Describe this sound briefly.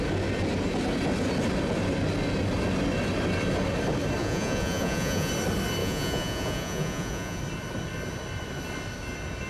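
Covered hopper cars of a freight grain train rolling past.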